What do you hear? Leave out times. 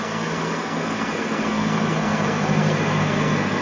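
Heat gun blowing steadily on the plastic bumper to soften a small bump so it can be pushed out from behind.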